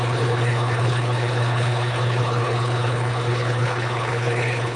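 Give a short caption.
Metal lathe running steadily under power, turning a shoulder on a metal bar: a loud, even motor-and-gear hum with a few fainter steady whines above it.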